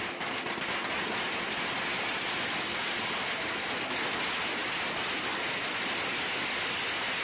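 A long string of firecrackers going off in rapid succession: a dense, unbroken crackle of small bangs.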